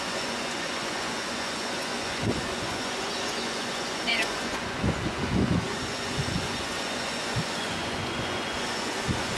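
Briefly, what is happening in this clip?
Steady outdoor background noise with a few short, faint voices.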